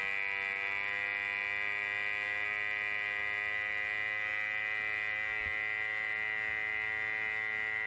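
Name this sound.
outboard motor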